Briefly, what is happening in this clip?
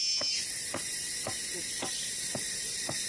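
Forest insects buzzing in a steady high-pitched chorus.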